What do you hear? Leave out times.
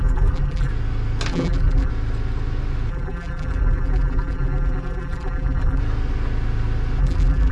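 A sailboat's engine running with a steady low drone, heard from inside the cabin. Small clicks and taps come over it as the speed-log paddlewheel is handled and cleaned.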